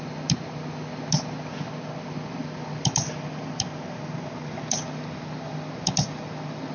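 Computer mouse clicking: about nine short, sharp clicks at irregular intervals, two of them quick double clicks, over a faint steady low hum.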